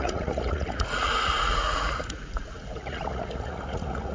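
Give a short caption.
A scuba diver breathing through a regulator underwater.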